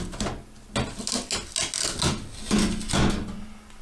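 Duct tape being peeled off the sheet-steel van roof in a run of crackling rips, with a final clack about four seconds in as the cut-out roof panel comes loose.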